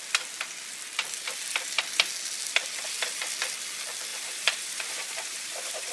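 Thick onion-tomato sauce sizzling in a large pan over high heat, with irregular sharp clicks and scrapes of a spoon against the pan as the sauce is stirred and pushed aside to make space for eggs.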